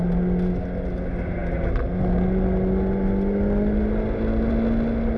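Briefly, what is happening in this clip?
Lotus race car's engine heard from inside the cockpit under hard driving, over heavy wind and road noise.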